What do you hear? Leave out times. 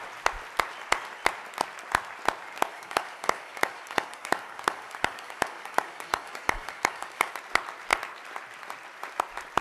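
Audience applauding.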